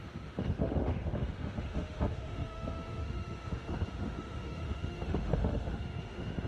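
Motor scooter engine running at a steady speed with a thin, steady whine while riding. Wind buffets the microphone, starting about half a second in.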